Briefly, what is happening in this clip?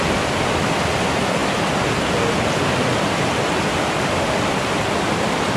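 Small mountain stream running over rocks close by: a steady, even rush of water.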